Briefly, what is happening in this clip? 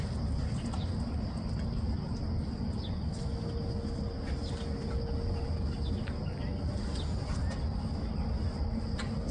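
Paint roller on an extension pole being rolled through wet textured terrazzo-effect paint on a concrete floor. Behind it there is a steady high-pitched insect drone and a low, steady outdoor rumble.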